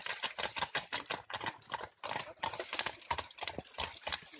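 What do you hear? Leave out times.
Hooves of a pair of draft horses clip-clopping as they pull a wooden-wheeled wagon past, with the wagon rattling along.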